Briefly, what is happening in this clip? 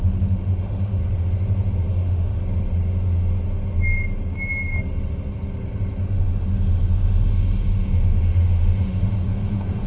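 VW Type 2 bus's air-cooled flat-four engine running steadily as the bus rolls along at low speed, heard from a camera mounted on the bus.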